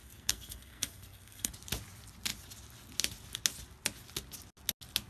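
Plastic masking sheet and masking tape crinkling and crackling as they are pulled back and repositioned on the car body, in irregular sharp crackles.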